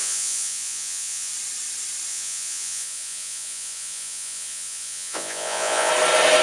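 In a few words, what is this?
miter saw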